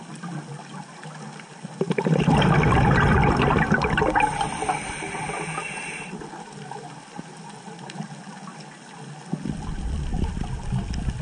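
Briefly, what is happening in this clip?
A scuba diver breathing through a regulator underwater.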